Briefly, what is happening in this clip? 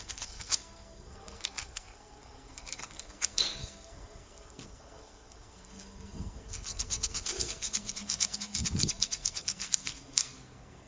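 Sandpaper rubbed back and forth on the metal contact of an electric kettle's base connector.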